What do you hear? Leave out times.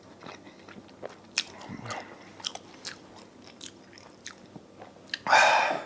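Close-miked chewing of a crisp-coated chicken thigh.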